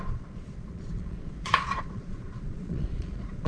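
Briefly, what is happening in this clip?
Kitchen knife cutting vegetables on a plastic cutting board: separate knocks as a cucumber is sliced, with some scraping.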